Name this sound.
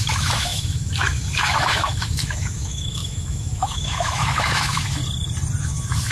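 water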